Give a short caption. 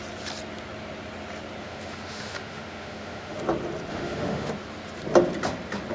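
Sheets of paper rustling as they are handled on the bed of a flatbed letterpress proofing press.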